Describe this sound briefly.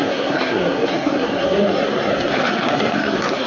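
JCB 3DX backhoe loader's diesel engine running steadily while the backhoe arm digs and drags out shrub roots. Occasional short, sharp cracks and knocks come through from roots and branches breaking.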